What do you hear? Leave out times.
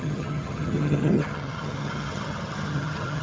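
Kubota M6040 tractor's diesel engine running as it pulls a disc harrow through dry field soil.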